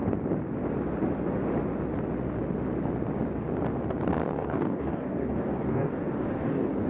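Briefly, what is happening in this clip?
Wind rushing over the microphone of a moving motorcycle, with the bike's engine running steadily underneath.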